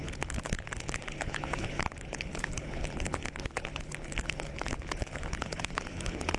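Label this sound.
rain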